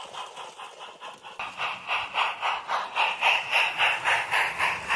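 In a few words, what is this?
model train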